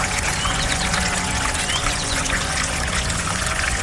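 A steady stream of water pouring from a wall spout into a stone fountain basin.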